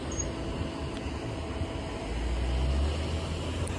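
Low rumble of road vehicles at a railroad crossing, swelling about three seconds in and then easing.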